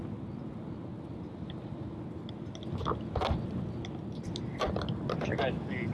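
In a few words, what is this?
voices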